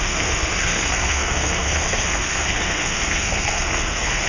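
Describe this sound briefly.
Steady trickling of water from a garden pond fountain falling into a koi pond, an even running-water sound with no distinct splashes.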